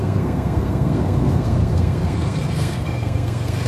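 Car engine running steadily while still cold, shortly after a cold start, heard from inside the cabin as a low hum.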